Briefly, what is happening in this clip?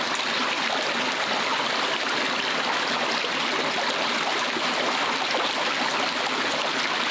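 Shallow rocky stream running steadily over stones, an even rush of water.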